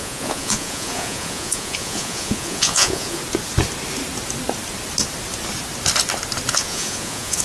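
Small plastic LEGO pieces clicking and tapping as they are handled and pressed together: scattered light clicks at irregular intervals, with a quicker run of them about six seconds in.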